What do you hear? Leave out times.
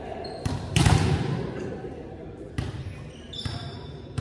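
Volleyball rally in a gym.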